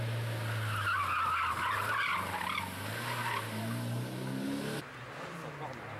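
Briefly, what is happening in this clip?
Rally cars' engines revving hard and rising in pitch, dropping back at each gear change and under braking, over several passes.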